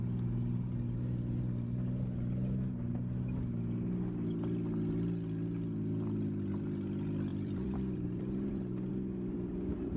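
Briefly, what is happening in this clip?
Vehicle engine running under load, heard from inside the cab while driving on an unpaved gravel road.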